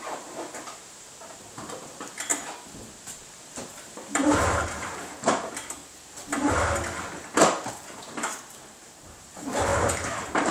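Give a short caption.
Several pulls on the recoil starter of a Polaris Indy Classic 500 snowmobile's two-stroke twin, each a short rattling burst, with the engine not catching.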